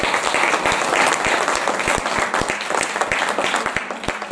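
Audience applause, a dense patter of many hands clapping that gradually dies away toward the end.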